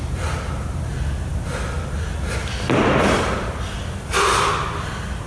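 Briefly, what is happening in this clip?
Heavy rhythmic breathing of a man lifting a 24 kg kettlebell overhead in repeated jerks.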